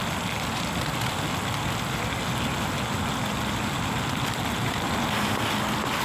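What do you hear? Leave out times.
Stew simmering in a pan over campfire embers: a faint, steady bubbling hiss with a few small ticks and pops.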